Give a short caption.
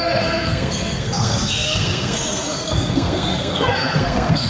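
Live basketball play in a large echoing gym: a basketball bouncing on the hardwood court, many short high-pitched sneaker squeaks, and indistinct shouts from players and onlookers.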